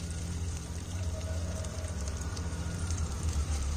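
Pieces of steak frying in their rendered fat in a pot, a steady sizzle with fine crackling. A steady low hum runs underneath.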